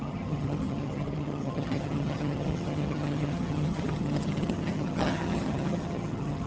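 City bus engine and road noise heard from inside the cabin as the bus drives along, a steady low rumble. A short hiss comes about five seconds in.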